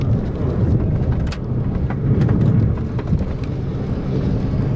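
Rain hitting the windows and body of a moving car, heard from inside the car: scattered sharp drop impacts over a steady rumble of road and engine noise.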